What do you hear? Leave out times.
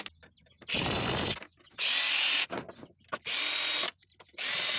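Cordless drill/driver backing screws out of a sheet-metal equipment case.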